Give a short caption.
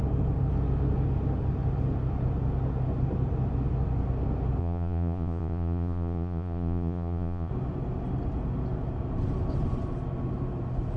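MAN NÜ 280 (Lion's City A20) city bus's six-cylinder diesel engine running steadily with a strong low hum.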